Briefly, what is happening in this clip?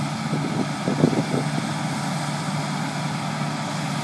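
John Deere W650 combine harvester working in barley: a steady engine drone with a thin, steady high whine from the running machinery, and a few brief thumps.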